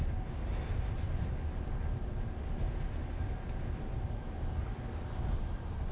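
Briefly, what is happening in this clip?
Car driving on city streets: a steady low rumble of road and engine noise.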